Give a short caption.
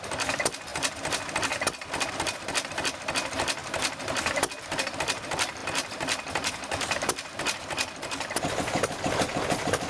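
Vintage stationary engines running one after another. First a vertical engine with twin spoked flywheels runs with a fast, even clatter.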